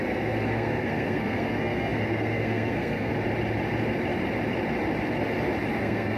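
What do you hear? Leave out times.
Passenger coaches of an arriving express train rolling past a platform: a steady rumble and rattle of wheels on rail and coach bodies.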